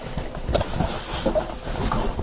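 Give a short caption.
A cardboard case of trading card boxes being opened and handled.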